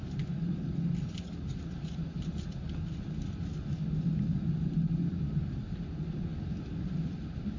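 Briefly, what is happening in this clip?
Steady low rumble of distant road traffic, swelling and easing, with a few faint clicks over it.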